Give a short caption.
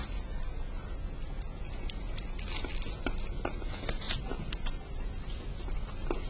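Classroom background noise: scattered small clicks and knocks over a steady low hum.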